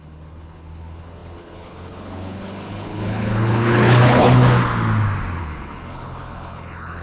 the sound of traffic
here a single car followed by a motorbike
Project - Klangraum Our - topographic field recordings, sound objects and social ambiences